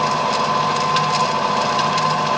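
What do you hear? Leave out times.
Ford 7610 tractor's diesel engine running steadily under load while a PZ 300 rotary rake rows up cut grass, with a steady whine and scattered light clicks.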